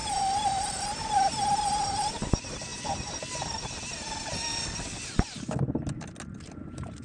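Angle grinder grinding back welds on steel brackets, its whine wavering in pitch as it bites into the metal. The whine cuts out for a second or two near the end, then starts again.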